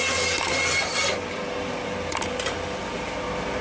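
Meat-and-bone bandsaw running with a steady hum while a slab of beef is pushed through the blade. The cutting noise thins out about a third of the way in, and there are two sharp clicks, one about half a second in and one about two seconds in.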